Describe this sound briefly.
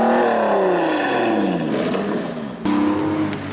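Several sports-car engines, among them a Lotus Evora and a Dodge Viper GTS, revved one after another in quick cuts. Each rev is a fast climb in pitch that falls straight back, about half a dozen in all.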